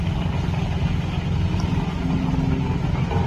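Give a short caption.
An engine idling steadily: a low, even hum with a fast pulse.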